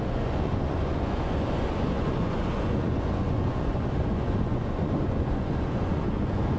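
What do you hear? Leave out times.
Steady road noise of a car driving at expressway speed: tyre roar and wind noise with no distinct events.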